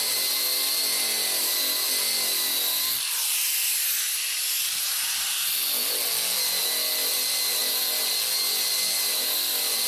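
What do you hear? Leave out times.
Eastwood Contour SCT surface-conditioning tool running with an abrasive drum, grinding old paint off a car's steel body panel: a steady motor whine over a rough grinding noise.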